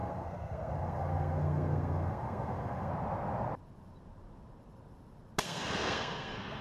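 A hunting rifle fired at a deer: a sharp crack about five and a half seconds in, followed by an echo rolling away for about a second and a half. Near the end a second, louder shot sound starts suddenly and rolls on in a long echo.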